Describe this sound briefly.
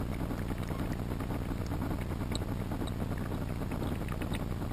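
Steady muffled rumble and hiss picked up underwater by a GoPro sealed in its waterproof housing, with scattered faint ticks.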